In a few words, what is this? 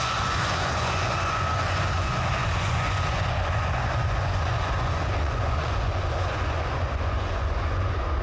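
jet airliner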